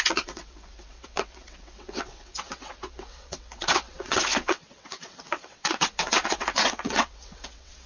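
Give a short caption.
Irregular clicks, knocks and scrapes of hard plastic parts and hand tools as a Miele canister vacuum's casing is taken apart.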